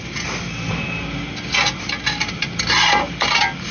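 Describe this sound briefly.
A steel bar and a shovel scraping and prying caked mud out of a compact track loader's rubber track and undercarriage: irregular scrapes and sharp clicks of metal on metal and grit, over a steady low hum.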